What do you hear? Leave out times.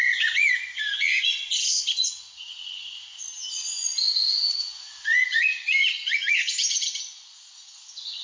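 Birdsong.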